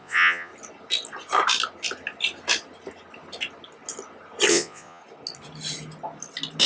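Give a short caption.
Close-up eating of grape-topped jelly: a spoon clicking and scraping in a clear plastic cup, with soft wet squishes and mouth sounds and a few louder wet bursts.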